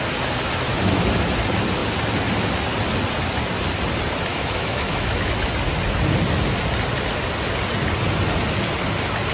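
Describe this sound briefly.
Heavy rain falling steadily during a thunderstorm. Several low rolls of thunder come and go through it.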